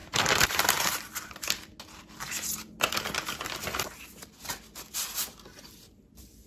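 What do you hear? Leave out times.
Kitchen prep noise for rice paper.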